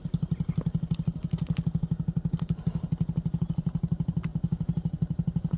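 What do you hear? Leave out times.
A small engine running steadily, a fast, even low pulsing that does not change.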